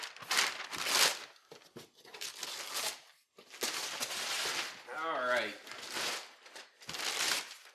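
Christmas wrapping paper being ripped and crumpled off a large cardboard box, in a series of loud, noisy rips and rustles. A brief voice is heard about four and a half seconds in.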